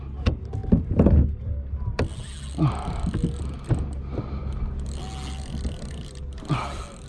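Wind buffeting the microphone with a steady low rumble, over water slapping at a kayak hull, with scattered knocks and creaks of gear on the kayak.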